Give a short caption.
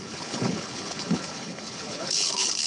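Water splashing and churning at the boat's side as a hooked fish thrashes at the surface.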